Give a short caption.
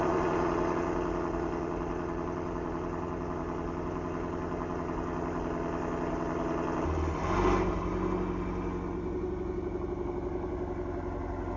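Ford Shelby GT350's 5.2-litre flat-plane-crank V8 running at a cold-start fast idle.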